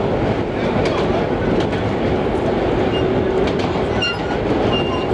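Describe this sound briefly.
Vintage R1 subway train heard from inside the car as it runs through the tunnel: a steady, loud rumble of wheels on the rails, with scattered clicks at the rail joints and several short, high squeals from the wheels.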